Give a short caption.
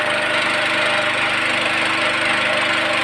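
Small gasoline engine-driven water pump running steadily, pumping water up from a shallow well, with water splashing out around the pump body.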